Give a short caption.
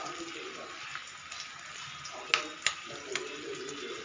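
Onion-tomato masala sizzling steadily in a steel wok.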